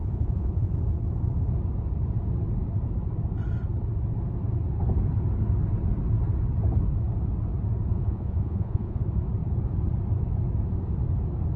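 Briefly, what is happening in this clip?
Steady road noise of a car at freeway speed, heard inside the cabin.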